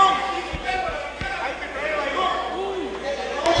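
Several voices talking over one another across a legislative chamber, with a few dull low thumps, the loudest just before the end.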